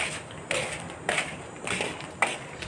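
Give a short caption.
Footsteps on pavement together with knocks and rubs from a handheld phone being moved around.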